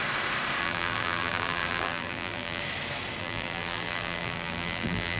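Steady noise of heavy machinery running on a lifting site, most likely the mobile crane's engine, with a loud hiss on top that cuts off about two seconds in, leaving a lower, steady rumble.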